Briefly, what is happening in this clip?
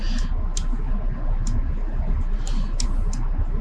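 CNC bridge saw humming steadily as its arbor is jogged slowly toward a dial indicator, with scattered light clicks and ticks over the hum.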